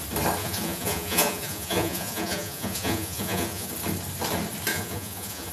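Food sizzling in a pan on the stove while a spatula stirs it, with repeated short scrapes and taps against the pan.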